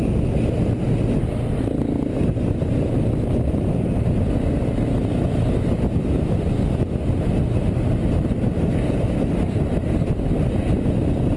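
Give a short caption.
KTM 690 SMC R's single-cylinder four-stroke engine running at road speed. Its note shows now and then through a steady wind rumble on the bike-mounted microphone.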